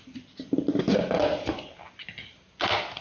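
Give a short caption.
Metal slotted spoon mashing boiled potatoes on a plate.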